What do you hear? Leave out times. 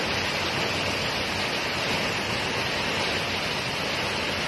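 Tall waterfall plunging into a pool: a steady rush of falling water.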